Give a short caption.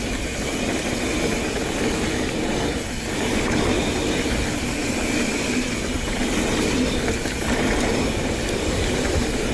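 Ibis Ripley 29er mountain bike being ridden along a trail: a steady rush of tyre and drivetrain noise with rattling from the bike.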